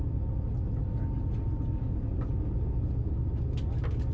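Fishing boat's engine running under way at trolling speed, a steady low rumble, with a few sharp clicks near the end.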